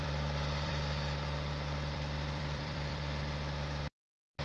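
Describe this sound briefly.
Diesel engine idling steadily.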